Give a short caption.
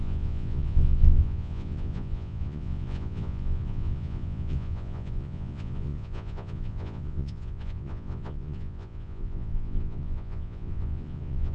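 Heavy rain on a car's roof and windshield, heard from inside the moving car: a steady patter with scattered sharp drop taps over a constant low rumble.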